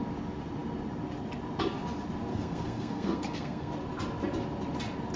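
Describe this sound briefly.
Water running from a hose into a large pot packed with pig heads: a steady rushing, with a faint steady tone underneath and a few small knocks.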